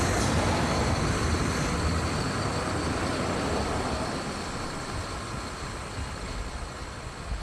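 A bus pulling away and driving off down a road, its engine and road noise loudest at first and fading steadily as it goes.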